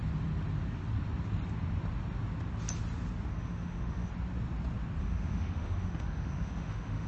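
Steady low outdoor rumble with a faint hum, like street ambience with traffic, and a brief high click about two and a half seconds in.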